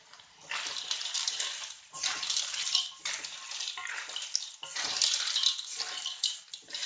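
Small snails in their shells being stirred with a wooden spatula in a metal wok of soy sauce: wet scraping and clattering of shells against the pan in irregular strokes, starting about half a second in.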